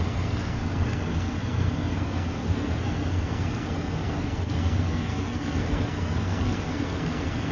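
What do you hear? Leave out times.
Steady low hum with an even hiss over it: the background noise of the restaurant.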